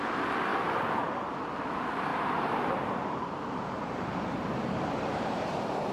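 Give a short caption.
Distant jet airliner engines at the airport, a continuous rushing roar that swells and fades several times.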